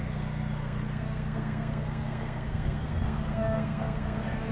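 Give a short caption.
Concrete pump truck's diesel engine running steadily at a constant speed during pumping.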